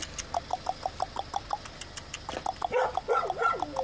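Chained village dog vocalising: a fast run of short, high-pitched cries at about six a second, then a few louder, longer cries that bend in pitch about three seconds in.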